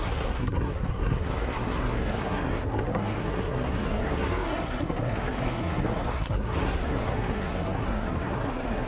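Loud, steady wind buffeting on the microphone of a motorcycle at speed, mostly deep noise with no clear engine note.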